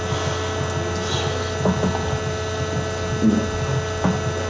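Steady electrical hum with several fixed tones, with a few faint taps from food being handled and eaten.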